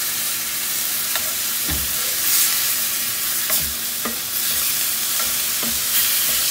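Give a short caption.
Riced cauliflower sizzling in a hot cast-iron skillet as pork juices cook off, stirred with a wooden spoon that knocks against the pan now and then.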